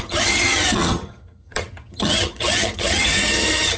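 Cordless drill-driver driving a screw into a pilot hole in a tiled wall, its motor whine rising as it spins up. It runs for about a second, stops, gives a brief blip, then runs again steadily for about a second and a half, stopping just before the end.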